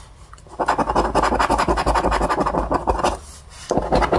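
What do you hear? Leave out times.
A coin scratching the coating off a paper lottery scratchcard: four bursts of rapid back-and-forth strokes.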